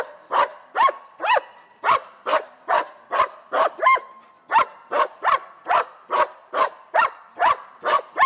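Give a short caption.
German shepherd barking at a helper in the hide, the bark-and-hold of protection sport.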